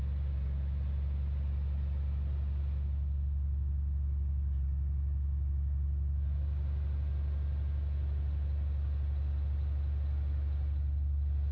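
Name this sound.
diesel engine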